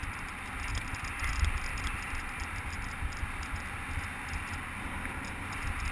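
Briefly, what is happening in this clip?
Mountain bike tyres rolling over a dry, loose pebble-and-sand trail: a steady gritty crunching hiss over a low rumble.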